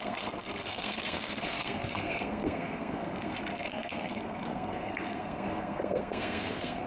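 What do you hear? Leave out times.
Clear plastic protective wrap crinkling and tearing as it is peeled off a new tablet.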